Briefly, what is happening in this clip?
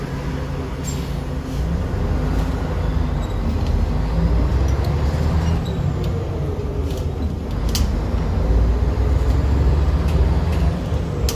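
Diesel engine of a Jelcz 120M/3 city bus running, heard from inside the bus with a deep rumble.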